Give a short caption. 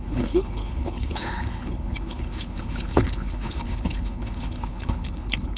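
Chewing and crunching of Takis rolled tortilla chips, a scatter of small crisp crunches over a steady low hum.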